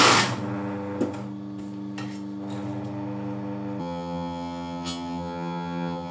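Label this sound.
sewing machine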